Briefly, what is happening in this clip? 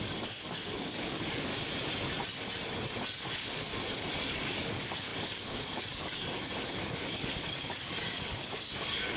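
Freight train of hopper wagons running through at speed: a steady rumble with the wheels clicking over rail joints.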